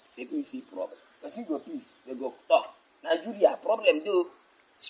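Cricket chirping in a steady, rapid, even high-pitched pulse, with a man's voice talking quietly underneath.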